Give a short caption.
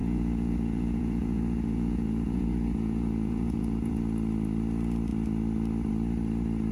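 Kawasaki Ninja ZX-25R's 249 cc inline-four engine idling steadily.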